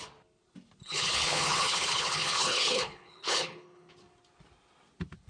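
DeWalt 20V cordless drill driving a screw into the sheet-metal blower housing. It runs steadily for about two seconds, gets loudest just before it stops, then gives one brief second burst. A few light clicks follow.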